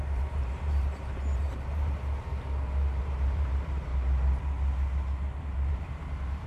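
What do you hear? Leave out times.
Heavy diesel earthmoving machinery running: a continuous low engine rumble that swells and dips, with a faint steady whine above it.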